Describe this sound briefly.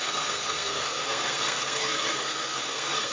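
Irregular wooden knocks and clatter as pieces are handled.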